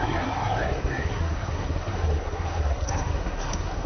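Motorbike riding through a narrow street: a steady low engine rumble mixed with wind buffeting the microphone, with faint voices in the first second.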